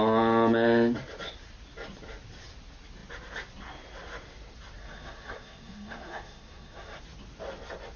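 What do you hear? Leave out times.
Marker writing on a cardboard box: faint, irregular strokes of the tip scratching across the cardboard.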